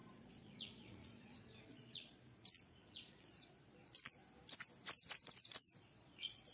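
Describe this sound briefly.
White-eye (pleci) singing in the 'ngalas' style: repeated short bursts of rapid, very high chirps, each burst a run of several quick notes.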